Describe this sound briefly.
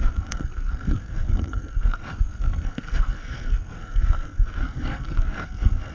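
Footsteps crunching through snow and brush scraping past, with clothing rubbing close to a body-worn camera: an uneven run of thumps and scuffs with scattered sharp clicks.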